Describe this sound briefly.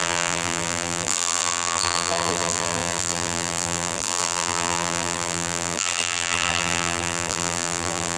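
Badminton rackets striking shuttlecocks in a large hall.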